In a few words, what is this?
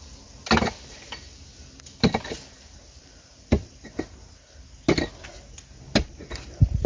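impacts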